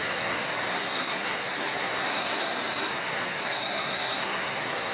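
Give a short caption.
Heavy rain falling steadily, a dense even hiss.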